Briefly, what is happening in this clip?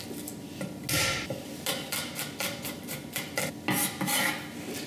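Chef's knife chopping scallion, pickled chilies, ginger and garlic on a bamboo cutting board.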